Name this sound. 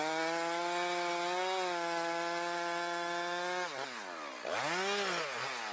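chainsaw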